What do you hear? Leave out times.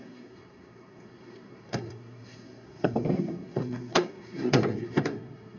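An empty 5-gallon plastic water jug bumping and scraping against the stainless-steel filling compartment of a water vending machine as it is pushed into place.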